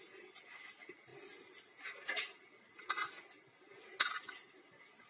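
Light metal clinks and scrapes of kitchen utensils: a spoon knocking against a steel plate and a small tempering pan, a handful of sharp clinks with the loudest about four seconds in.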